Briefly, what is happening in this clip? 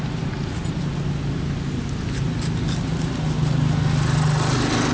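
Motor vehicles passing by.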